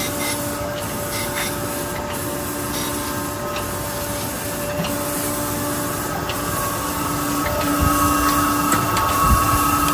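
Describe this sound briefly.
Okamoto Accugar 124N hydraulic surface grinder running with a steady machine hum.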